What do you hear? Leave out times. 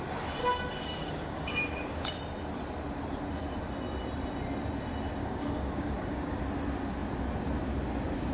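DF4B diesel-electric locomotive hauling a freight train approaches.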